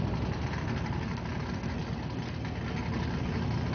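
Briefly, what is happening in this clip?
Steady low rumble of idling and slowly rolling vehicle engines, among them a semi-truck tractor's diesel engine alongside.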